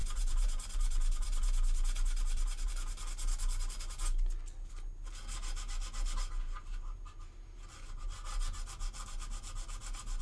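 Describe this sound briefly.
Sandpaper rubbed by hand over a resin model kit part in quick back-and-forth strokes, smoothing a superglue-filled seam.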